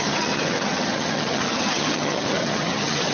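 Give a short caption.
Automatic water-bottling line machinery running: a steady, loud rushing hiss with no clear rhythm.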